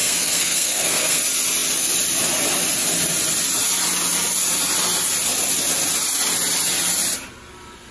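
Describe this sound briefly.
Pressure-washer wand spraying water onto a car's wheel and tyre.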